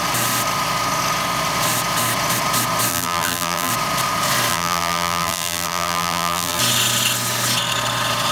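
Craftsman 4-inch belt / 6-inch disc sander running, its belt sanding small wooden pieces pressed against it. A steady motor hum with a higher whine, and a gritty hiss of wood on the belt that comes and goes as the pieces are pressed on and lifted off.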